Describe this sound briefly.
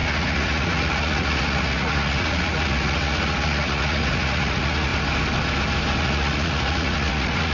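Tecnam P2002 Sierra's Rotax 912 engine and propeller heard inside the cockpit in flight: a steady, unchanging drone.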